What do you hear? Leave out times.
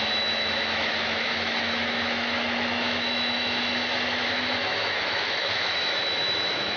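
Airliner engines running.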